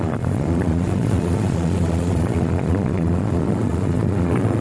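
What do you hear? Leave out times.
Loud, steady engine rumble and wind noise from a moving road vehicle.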